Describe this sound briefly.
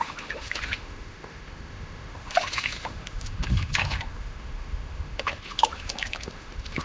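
Water splashing and trickling in short, irregular bursts at the surface of a creek, from a small hooked fish being played and brought in.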